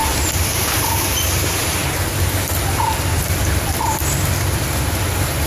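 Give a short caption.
Short, clipped bird calls repeated in little groups of two to five, over a steady low rumble.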